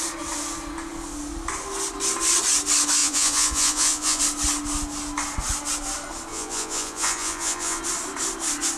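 A hand rubbing back and forth over a textured, painted car-shaped surface: quick scratchy strokes, several a second, starting about one and a half seconds in.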